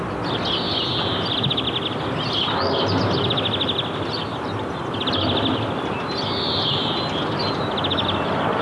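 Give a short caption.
Outdoor ambience.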